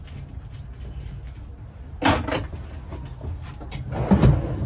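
Metal tools clattering while being picked out of a workshop tool chest: one sharp clack about two seconds in, then more knocking and clattering near the end.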